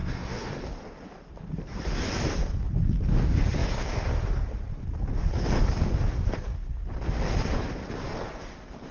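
Skis scraping and hissing over firm, tracked snow, with wind buffeting the microphone. The scraping swells in surges roughly every two seconds.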